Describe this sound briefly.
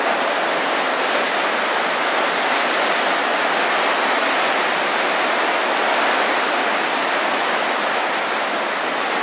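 Ocean surf on a rocky coast: a steady, even wash of waves with only gentle swells in level and no distinct crashes.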